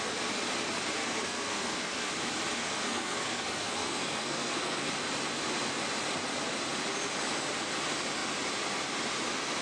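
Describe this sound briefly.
A PVC edge band extrusion line running: a loud, steady rushing noise of the machinery, with a faint high whine held throughout.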